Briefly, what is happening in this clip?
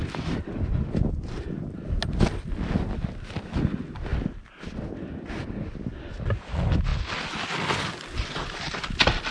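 Irregular crunching and scuffing of snow as a skier shifts about on a steep slope of deep snow.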